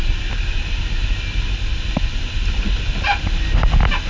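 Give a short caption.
Water ride heard from on board the boat: a steady rumble and rushing water with a hiss, swelling in loud surges several times.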